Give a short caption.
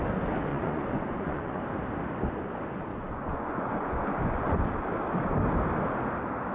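Whitewater river rapids rushing steadily, with scattered low thumps.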